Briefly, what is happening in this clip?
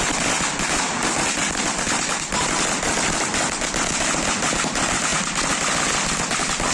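A long string of firecrackers going off: a loud, rapid, unbroken crackle of many small bangs.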